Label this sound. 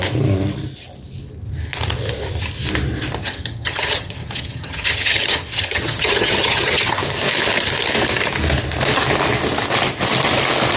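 bag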